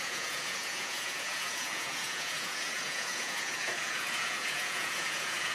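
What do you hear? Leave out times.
Model railway train of open goods wagons running on the track.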